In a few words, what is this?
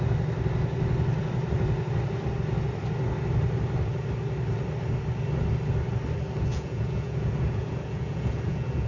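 truck engine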